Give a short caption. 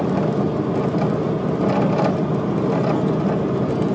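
Steady engine and road noise inside the passenger cabin of a moving VDL Bova coach, a constant low hum with a few faint knocks.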